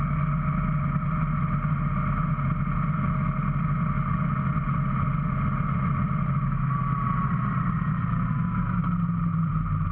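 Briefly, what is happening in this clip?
Motorcycle engine running steadily at road cruising speed, heard from the rider's seat.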